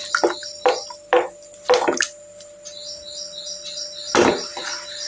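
Wooden spoon stirring a thick curd gravy in a nonstick pan: a quick run of wet slaps and light knocks about every half second, then one louder knock about four seconds in.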